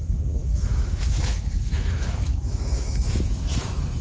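Leaves and branches of jujube trees swishing and rustling in several passes as someone moves through them, over a steady low rumble on the microphone.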